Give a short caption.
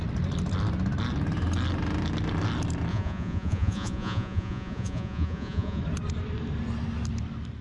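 A vehicle engine idling steadily under indistinct voices, with scattered sharp clicks and knocks.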